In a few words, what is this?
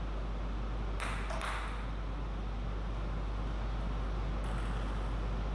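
table tennis ball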